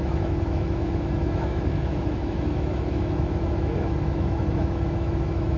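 Concrete mixer truck and line pump running steadily: a constant diesel engine drone with a steady hum.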